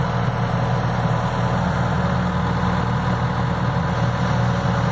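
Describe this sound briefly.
A 2015 John Deere 60G mini excavator's diesel engine running steadily as its boom, arm and hydraulic thumb are worked.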